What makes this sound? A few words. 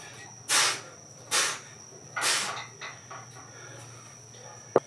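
breathing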